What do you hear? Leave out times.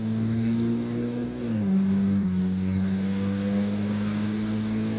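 Porsche Macan engine accelerating: the note climbs with the revs and drops at each upshift, again and again, with a few abrupt breaks where shots are cut together.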